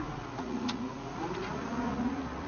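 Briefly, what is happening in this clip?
The Volvo BM L70 wheel loader's six-cylinder Cummins diesel engine runs under working load, heard from inside the cab.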